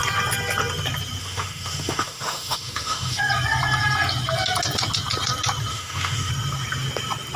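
A puppy eating wet rice mixed with fish from a plastic bowl, chewing and lapping, with a quick run of sharp clicks about four and a half seconds in.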